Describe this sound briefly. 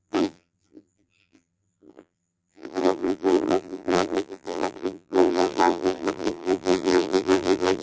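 Knife sawing through the thin plastic wall of a soda bottle, cutting off its top.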